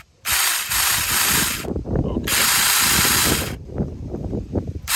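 Saker 4-inch mini cordless electric chainsaw (20-volt battery) running free, not cutting, in short test bursts of about a second each as the trigger is squeezed and released: three bursts, with a fourth starting near the end.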